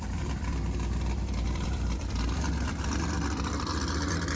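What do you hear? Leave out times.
Pontiac G8's 376 stroker V8 pulling away under throttle, a loud deep exhaust note whose pitch climbs as it accelerates.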